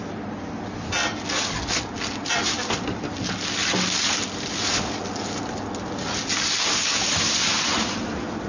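Soft linen saree fabric rustling and swishing as it is unfolded and spread out by hand on a table, in several bursts: around half a second in, about three and a half seconds in, and again about six and a half seconds in.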